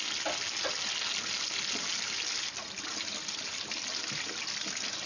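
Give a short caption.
Kitchen tap running in a steady stream into a stainless steel sink, the water splashing over hands and hard-boiled eggs being peeled in a plastic colander.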